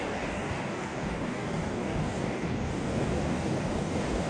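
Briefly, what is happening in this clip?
Atlantic surf washing onto the beach: a steady rush of breaking waves.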